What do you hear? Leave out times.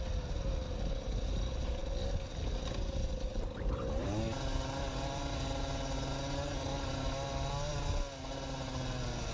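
Small motorcycle engine under way, its pitch rising and falling as the throttle is rolled on and off.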